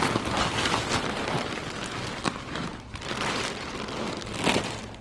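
Packaging material rustling and crinkling as it is handled, with a few light clicks.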